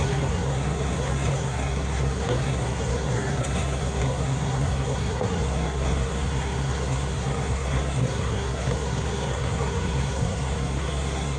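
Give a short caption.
Swamp buggy's engine idling: a steady low drone with a few faint knocks.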